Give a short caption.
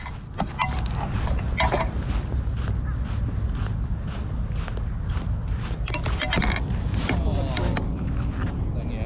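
Steady low rumble of wind on the microphone, with faint, distant voices that cannot be made out and scattered short knocks and clicks.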